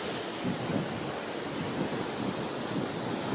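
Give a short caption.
Steady wash of ocean surf, with wind buffeting the microphone in irregular gusts.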